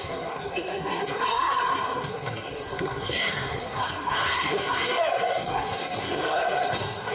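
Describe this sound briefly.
A handball bouncing on a sports-hall floor during play, mixed with players' high-pitched shouts and calls ringing through the hall.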